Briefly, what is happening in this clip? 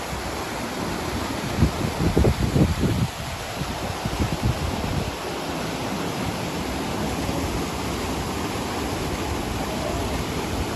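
Water pouring steadily over the ledges of an artificial concrete-rock waterfall into a pool, an even rushing sound.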